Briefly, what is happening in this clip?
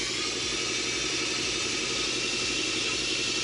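Plasma cutter cutting through a sheet-steel electrical box.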